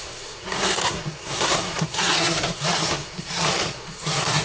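A large 3D-printed plastic cap being screwed by hand onto a threaded plastic body: the printed threads grate against each other in about six short scraping turns, a little under a second apart.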